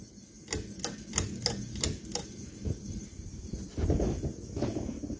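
Hunter Santa Barbara ceiling fan running with a faint steady hum. In the first couple of seconds come about six light clicks, roughly three a second, and a soft low rumble follows near the end.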